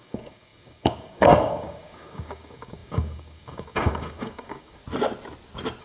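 Small electric pump motor being reassembled by hand: scattered clicks and knocks of metal parts being fitted together, the loudest a sharp clack about a second in, with light scraping and rustling of handling in between.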